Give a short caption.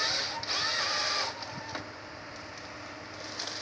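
Tracked forestry harvester running steadily while its harvester head works pine logs.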